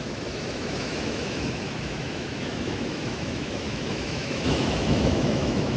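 Sea surf washing onto the beach, a steady rushing noise with wind buffeting the microphone, growing louder about four seconds in.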